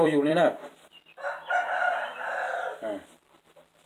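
Rooster crowing once at close range: a harsh call of about two seconds starting one and a half seconds in, ending with a short falling note.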